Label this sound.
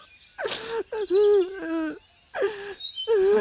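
rooster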